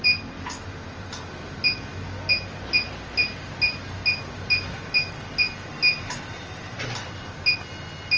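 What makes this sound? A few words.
HIFU machine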